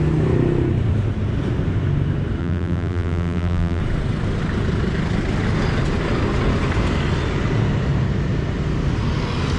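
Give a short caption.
Street traffic with a passenger jeepney's diesel engine running close by, a steady low rumble, and people's voices in the background.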